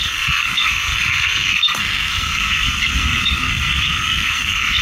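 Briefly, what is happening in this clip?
A chorus of many frogs calling at once, a dense steady mass of overlapping calls, with low rustles and a few knocks close by.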